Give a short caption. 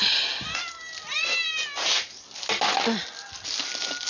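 Several domestic cats meowing over and over, short rising and falling calls that overlap, as they beg to be fed.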